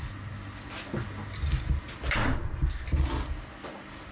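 A few low thumps and short knocks as a glass clip-top jar of dry spaghetti is handled on a wooden board and its glass lid is shut.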